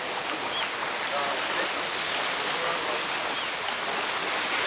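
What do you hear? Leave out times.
Steady rushing outdoor noise, with a few faint knocks as driftwood poles are handled.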